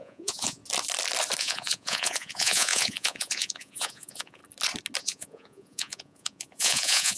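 Foil wrapper of a trading-card pack being torn open and crinkled by hand: two long bursts of crackling crinkling with a pause in between and a single sharp click in the pause.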